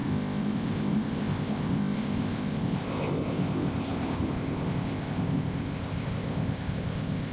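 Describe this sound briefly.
Jet ski engine running at speed while towing a biscuit tube, over the rush of its water jet and spray.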